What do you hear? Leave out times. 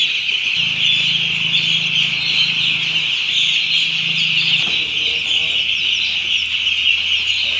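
A large flock of young chicks peeping continuously in a dense, high chorus.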